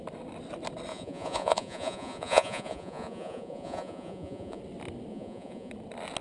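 Handling noise from a handheld camera: rubbing and scraping with a few sharp knocks, loudest twice about one and a half and two and a half seconds in, over a steady low murmur of a crowded hall.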